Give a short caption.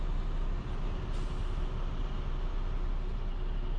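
2010 IC FE school bus's MaxxForce DT inline-six diesel running steadily while driving, with road noise.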